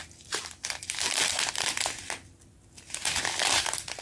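Clear plastic bags of diamond painting rhinestones crinkling as fingers press and shift them, in two bouts with a short pause between.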